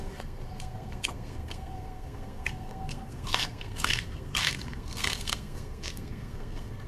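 Biting into and chewing a mouthful wrapped in a crisp lettuce leaf, with a run of five or six loud crunches about three and a half seconds in. A few soft mouth clicks come before.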